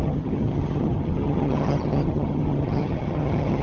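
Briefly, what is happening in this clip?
Wind buffeting the microphone of an action camera carried by a skier moving fast downhill: a loud, steady rushing noise.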